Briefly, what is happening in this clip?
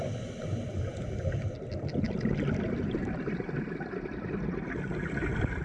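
Scuba breathing heard through an underwater camera housing.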